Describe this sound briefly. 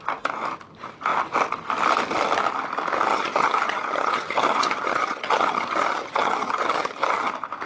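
Hand-cranked cardboard garapon lottery drum turning.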